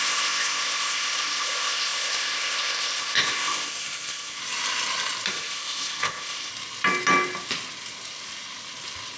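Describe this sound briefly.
Kimchi sizzling as it is stir-fried in a hot pan, a steady frying hiss.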